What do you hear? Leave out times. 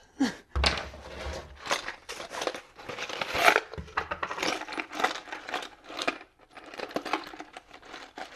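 A cordless drill having a damaged bit swapped out: clicking and clattering of the chuck being worked and drill bits being handled.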